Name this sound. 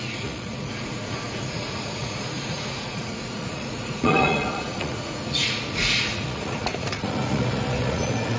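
machinery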